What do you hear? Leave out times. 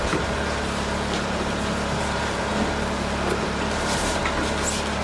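Steady low mechanical hum, with a few faint clicks and taps over it.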